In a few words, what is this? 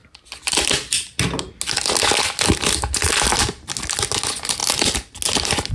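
card pack wrapper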